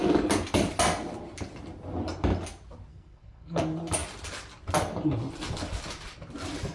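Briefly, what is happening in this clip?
Plastic packaging rustling and hard plastic parts knocking as an electric pressure washer's high-pressure hose and fittings are handled.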